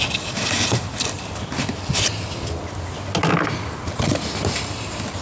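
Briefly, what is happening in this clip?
A few faint clicks and knocks of a car battery's terminal clamp and cable being wiggled and handled on the battery post.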